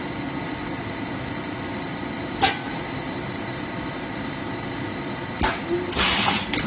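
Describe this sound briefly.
Hand-fed PET blow molding machine running with a steady hum and whine.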